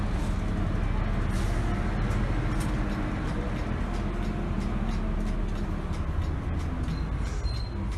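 Interior of a city bus on the move: steady low engine and road rumble in the cabin, with faint shifting engine tones and a few small rattles.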